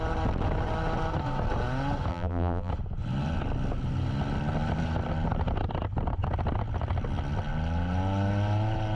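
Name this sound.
van engine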